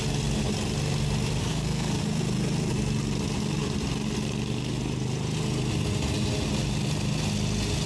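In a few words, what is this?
riding mower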